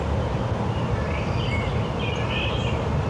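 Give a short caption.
Outdoor ambience.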